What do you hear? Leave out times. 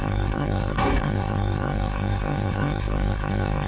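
Steady electrical mains hum with buzzy overtones, broken by four short knocks.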